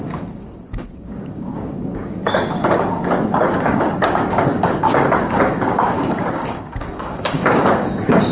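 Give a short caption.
Table tennis rally.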